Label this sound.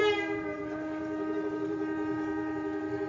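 conch shell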